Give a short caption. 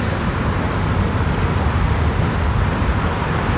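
Freight trains rolling past on two tracks: a steady rumble of steel wheels on rail, with a few light clicks now and then.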